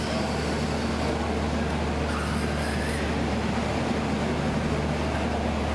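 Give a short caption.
Steady low hum of a large indoor hall, with a few faint brief higher whines and clicks over it.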